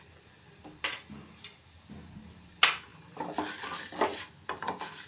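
A wooden spatula stirs lentils and spices roasting in a metal pan: chana dal, urad dal, fenugreek and dried red chillies. There are a couple of faint taps, then a sharp knock about two and a half seconds in, followed by quick scraping and rattling of the grains against the pan.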